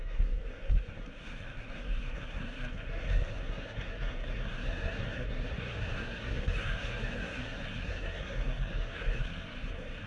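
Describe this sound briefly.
Mountain bike descending a dirt forest trail at speed, recorded on a helmet camera: a steady rush of wind buffeting the microphone mixed with tyre and bike rattle over the rough ground, with low thumps from bumps.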